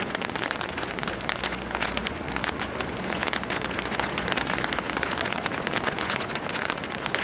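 Steady rain pattering on an umbrella close over the microphone, a dense rush of tiny drop hits.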